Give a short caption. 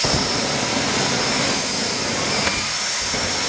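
Jet funny car's turbine engine running with a steady high whine over a loud hiss.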